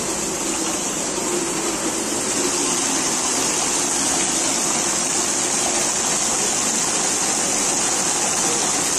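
Ornamental fountain jets splashing into a pool, a steady rush of falling water that grows a little louder over the first few seconds.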